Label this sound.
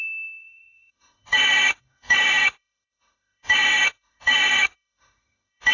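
telephone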